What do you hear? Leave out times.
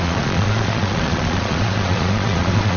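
Steady outdoor background noise, an even hiss with a low hum under it and no voices.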